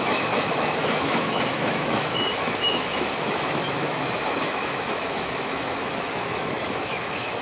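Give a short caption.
Passenger train coaches rolling past, their wheels clattering over the rail joints with a few brief high wheel squeals.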